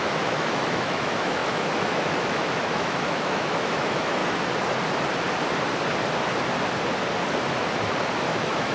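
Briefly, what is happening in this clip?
Steady rushing hiss of Taughannock Falls, a tall plunge waterfall.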